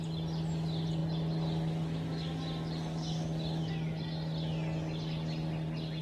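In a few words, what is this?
airplane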